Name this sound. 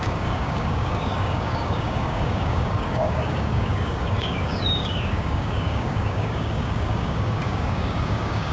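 model airplane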